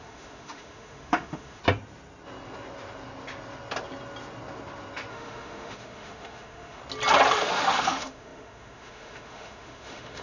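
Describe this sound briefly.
Water running into a glass bowl of raw peanuts as they are washed by hand, in two loud spells with swishing and splashing between.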